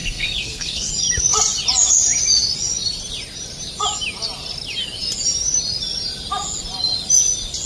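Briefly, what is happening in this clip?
Dawn chorus of many small birds chirping and calling at once, a dense twitter of short high notes.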